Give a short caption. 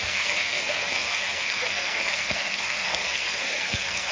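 Steady rushing of running water, an even hiss with no break.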